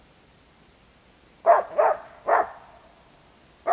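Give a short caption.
Hunting dog barking up into a tree, in short runs of three or four sharp barks with pauses between, about seventeen barks in all: the dog is baying a treed squirrel to hold it and show the hunter where it is.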